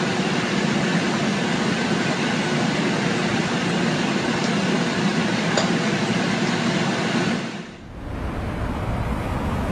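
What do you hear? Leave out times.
Steady road noise heard from inside a car, with a faint hum.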